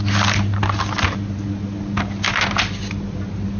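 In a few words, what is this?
page turning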